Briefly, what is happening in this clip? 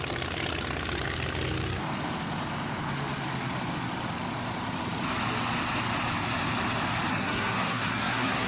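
Fairey Swordfish's Bristol Pegasus nine-cylinder radial engine running at low power as the biplane taxis on grass. The engine note shifts abruptly a few times.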